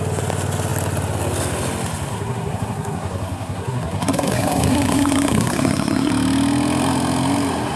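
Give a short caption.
Several ATV (four-wheeler) engines revving and accelerating in turn as the quads pull away.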